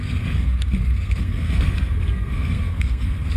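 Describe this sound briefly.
Strong wind buffeting the microphone near a tornado: a loud, steady low rumble with gusty rushing over it.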